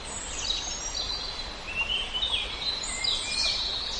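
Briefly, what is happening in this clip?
Birds chirping and singing in scattered runs of high notes, over a steady faint background hiss.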